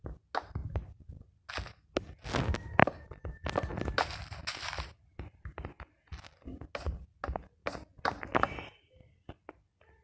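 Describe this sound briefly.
Irregular knocks, taps and scrapes of wooden pieces being handled and worked by hand, with a couple of brief ringing clicks.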